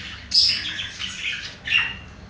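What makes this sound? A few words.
budgie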